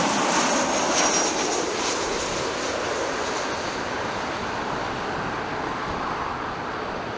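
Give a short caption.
Airbus A350-900's Rolls-Royce Trent XWB jet engines running as the airliner rolls along the runway.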